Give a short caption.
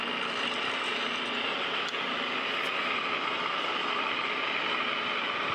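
Metal lathe running steadily in back gear, its gear train whirring with light ticking, while the threading tool takes a light cut of about three thousandths on a left-hand modified square thread, peeling off a curly chip.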